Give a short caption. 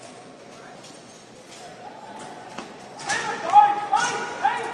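A drill team's routine on a hard floor: many sharp stomps and slaps, with shouted voices calling along.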